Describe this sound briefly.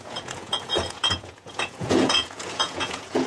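Shuffling footsteps and handling noise, with irregular knocks and small metallic clinks scattered throughout.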